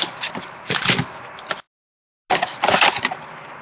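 Packs of football trading cards being pulled from their cardboard box and handled, with wrappers crinkling and scraping against each other and the box in short bursts of clicks and rustles. The sound cuts out completely for under a second about halfway through.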